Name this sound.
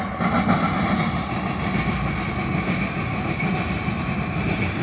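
freight train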